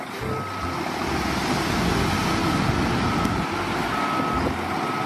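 Hyundai heavy dump truck's diesel engine running steadily as its bed tips up and the load of soil slides out the back, with a high beeper sounding on and off in short beeps.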